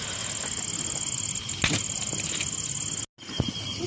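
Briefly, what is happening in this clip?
A steady chorus of crickets chirring, with a few sharp cracks scattered through it.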